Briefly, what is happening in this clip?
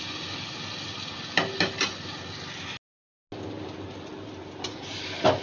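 A metal ladle clinks and scrapes against a steel plate as curry is served.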